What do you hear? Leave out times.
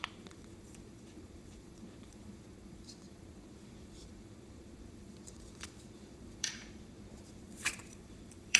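Scattered light clicks and taps from small plastic pots and a polish bottle being handled over a glass bowl of slime.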